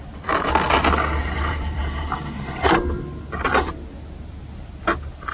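Palette knife scraping wet oil paint off the canvas, a scratchy rasp lasting about two seconds, followed by a few sharp clicks as the knife is lifted and set back.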